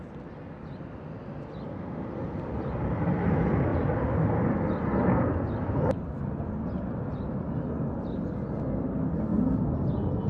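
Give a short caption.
F-16 fighter jet's single-engine jet noise in flight.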